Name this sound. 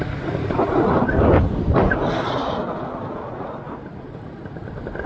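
wind noise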